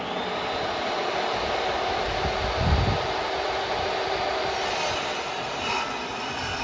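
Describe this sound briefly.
Portable jobsite table saw running, ripping 2x10 lumber into 3/8-inch strips, with louder stretches as each piece is fed through the blade.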